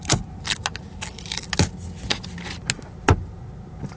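Handling noise of a small wireless clip-on microphone with a furry windscreen being fixed onto a car's sun visor: a string of sharp clicks and taps, the loudest about three seconds in.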